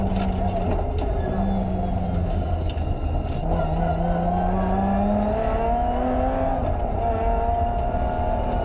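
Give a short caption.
BMW 325 Group A rally car's straight-six engine heard from inside the cabin at full stage pace. Its note keeps climbing and falling as it accelerates, lifts and shifts gear, with a few sudden drops in pitch. Sharp clicks and knocks sit over a steady low road rumble.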